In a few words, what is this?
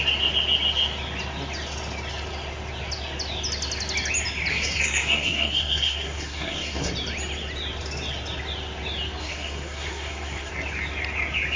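balloon burner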